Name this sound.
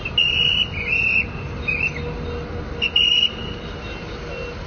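whistle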